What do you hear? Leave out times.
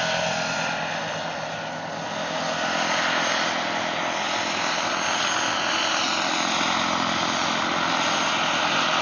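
Turbine-powered RC scale model of a Eurocopter EC120 Colibri helicopter flying: a steady turbine whine over the rotor noise.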